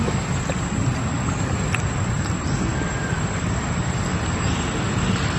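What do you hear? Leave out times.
Steady outdoor background noise, a low rumble with a hiss over it, broken by a few faint clicks.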